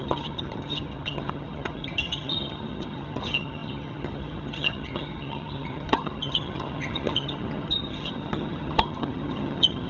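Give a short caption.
Tennis rally.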